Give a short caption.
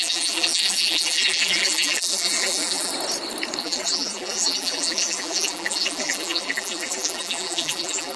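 Miniature dried anchovies sizzling and crackling in hot oil in a tiny candle-heated dish.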